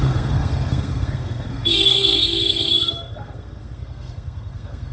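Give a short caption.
A motorcycle engine running close by, a steady low chugging.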